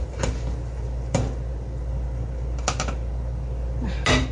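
Four short, light knocks and clicks, the loudest near the end, from cooked rice being scooped out of an aluminium cooking pot into a serving dish.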